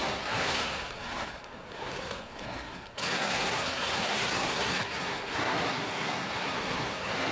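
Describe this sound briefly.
Lightweight nylon spinnaker cloth rustling and crinkling as it is hauled out of a large sail bag, in uneven surges.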